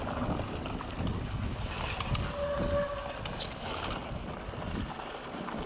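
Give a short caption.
Wind buffeting the microphone and the tyres of an electric mountain bike rolling over a dirt singletrack, with scattered clicks and rattles from the bike.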